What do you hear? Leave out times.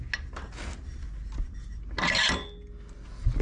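Metal clicks and knocks of a go-kart torque converter's drive-side clutch being worked onto the keyed crankshaft of a Predator 212 engine.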